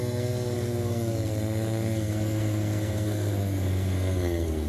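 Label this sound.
outboard motor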